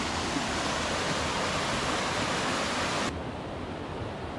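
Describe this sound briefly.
Steady rush of falling water at the Miyunu Ella waterfall, about 60 m tall.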